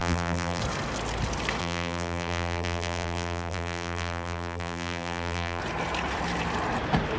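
Water from a hand pump's spout splashing steadily into a stone basin, over a steady low hum. A single sharp knock near the end.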